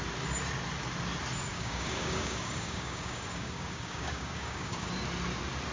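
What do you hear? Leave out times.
Steady low rumble of background noise at a street food stall.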